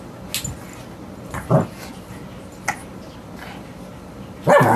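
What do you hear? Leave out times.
A Pekingese puppy barking in short, sharp barks.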